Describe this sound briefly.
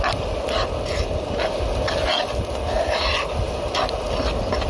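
Metal spoon stirring and scraping a spice mix into chopped onions and peppers frying in a pan. A steady sizzle runs underneath, with frequent sharp clicks of the spoon against the pan.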